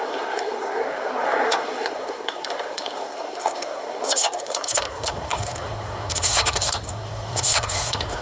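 Light clicks, taps and scrapes of bar clamps, a wooden frame with a perforated metal panel, and a cordless drill being handled on a workbench, growing more frequent past the middle, with a faint low hum joining in.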